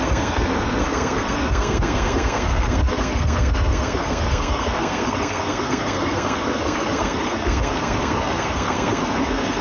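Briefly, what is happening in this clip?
Shallow stream water trickling and running steadily.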